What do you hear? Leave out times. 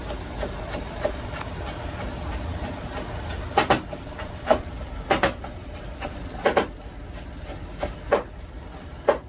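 A large kitchen knife chopping conch salad ingredients on a plastic cutting board: irregular sharp knocks of the blade hitting the board, some single and some in quick runs, over a steady low rumble.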